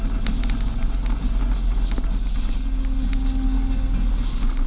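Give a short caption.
A vehicle driving at road speed, heard from the vehicle itself: a steady low rumble of engine, tyres and wind, with a faint engine hum and scattered light ticks.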